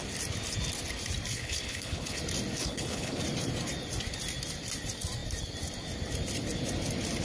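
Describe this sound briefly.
Irregular small clicks and rustles of wet fish and beach pebbles being handled, over a steady background hiss.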